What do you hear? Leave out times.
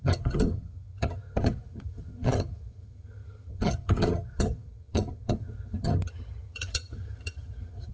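A hand tool loosening the nut on a dishwasher's water supply line.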